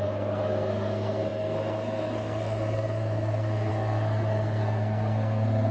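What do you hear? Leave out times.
Mitsubishi box truck's diesel engine running steadily, a constant low drone.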